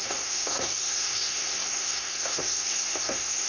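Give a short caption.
Minced meat sizzling steadily in oil in a frying pan, with a spatula knocking and scraping against the pan every so often as it is stirred.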